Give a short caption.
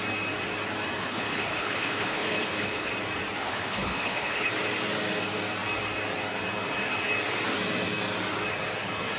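Sebo X4 upright vacuum cleaner running as it is pushed back and forth over carpet.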